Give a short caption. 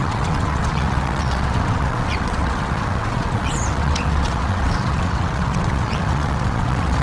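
Steady rain falling, with scattered drops ticking close by over a low, steady rumble.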